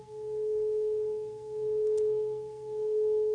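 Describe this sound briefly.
Singing bowl sung by a mallet rubbed around its rim.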